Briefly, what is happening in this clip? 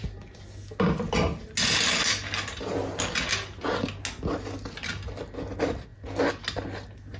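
Plastic cutting board knocking and scraping against a ceramic baking dish as diced ham is pushed off it: irregular clicks and knocks.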